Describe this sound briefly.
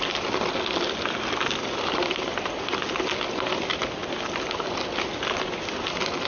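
Mountain bike tyres rolling over a gravel trail: a steady crackle and crunch, peppered with many small clicks and pops from loose stones.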